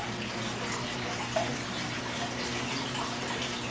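Steady background hum with an even rushing hiss beneath it, and a faint click about one and a half seconds in.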